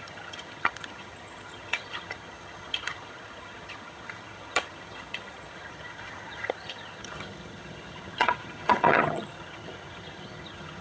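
Scattered light clicks and knocks, with a quick cluster of louder clacks about eight and a half seconds in. Short runs of high bird chirps come now and then.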